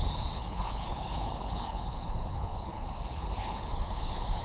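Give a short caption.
Syma X5SW toy quadcopter's four small motors and propellers whining steadily in flight, the pitch wavering slightly, over a low rumble of wind on the microphone.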